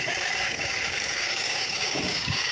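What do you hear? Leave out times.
Chain hoist working as a car engine is lifted on it: chains rattling and the hoist clicking continuously.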